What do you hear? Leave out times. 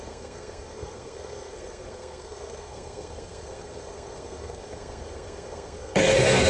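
Grain bin unloading auger running while it pours corn into a grain trailer: a steady, fairly quiet mechanical hum.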